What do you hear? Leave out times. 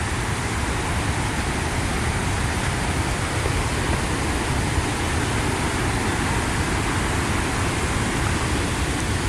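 Steady rush of fast white water from a river and waterfall, an even unbroken hiss.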